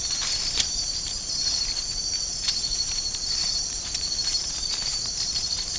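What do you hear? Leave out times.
Steady high-pitched night chorus of crickets and other insects trilling, with scattered light rustles and ticks of animals moving through dry leaf litter.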